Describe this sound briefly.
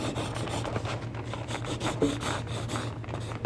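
Pencil scratching on paper in quick repeated strokes.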